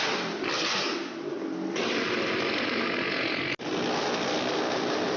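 Motorcycle and car engines running hard as they circle the vertical wooden wall of a wall-of-death drum, a loud, continuous din. The sound cuts out for an instant a little past halfway.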